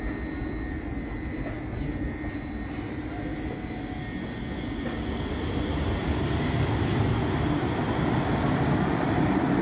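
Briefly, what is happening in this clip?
A KVB light-rail tram hums steadily while standing at the platform of an underground station.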